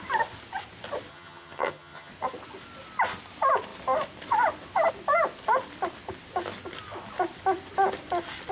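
Two-week-old Brittany puppies whimpering in many short, high calls that bend in pitch, one after another, busiest around the middle.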